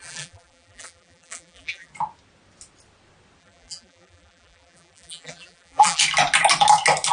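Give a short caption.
Kitchen food-preparation sounds: a few light clicks and taps.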